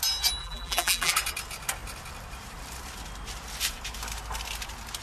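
A cluster of light clinks and taps with brief high ringing, from about a half to two seconds in, then a few scattered ticks, over a steady low rumble.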